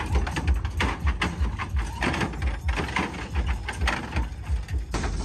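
Hydraulic dancing-bed setup on a mini truck working: the pump motors run under a low throb, with many irregular clicks and clunks as the bed tilts and lifts.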